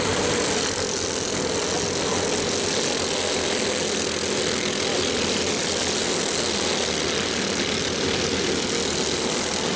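Several racing go-karts lapping together, their small engines running at speed in a steady, overlapping drone.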